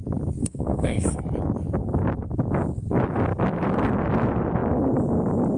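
Wind buffeting the microphone: a loud, gusting rumble with some rustling on top.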